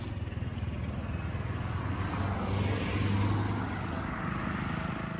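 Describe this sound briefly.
Street traffic.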